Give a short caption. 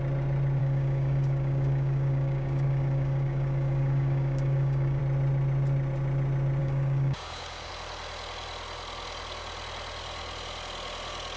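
Ford farm tractor engine running steadily as the front loader moves a farm fuel tank.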